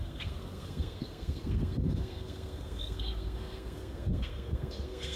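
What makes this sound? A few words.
bird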